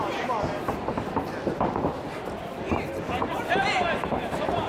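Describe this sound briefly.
Spectators shouting and yelling around a kickboxing cage, over repeated sharp smacks and thuds of gloved punches, kicks and footwork.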